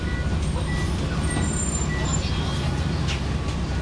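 City bus engine idling with a steady low rumble, heard from inside the cabin while the bus stands still. Faint short beeps at two alternating pitches repeat about three times a second through the first half.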